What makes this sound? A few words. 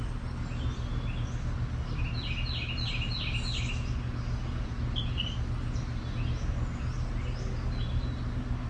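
bird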